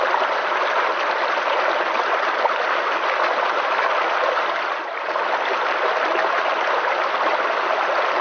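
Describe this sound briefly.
Small rocky stream tumbling over stones and low cascades: a steady rush and splash of running water.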